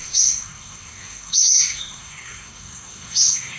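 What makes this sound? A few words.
bird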